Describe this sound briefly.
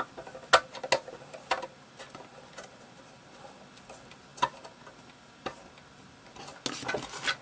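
Scattered light clicks and taps of screws and a screwdriver on the Heathkit T-3 signal tracer's metal cabinet as it is fastened back together, coming at an irregular pace.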